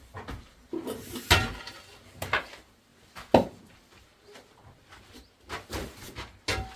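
Footsteps scuffing on a gravelly dirt floor with scattered knocks and clinks, the two loudest about one and a half and three and a half seconds in.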